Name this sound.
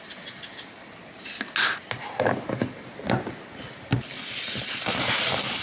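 cat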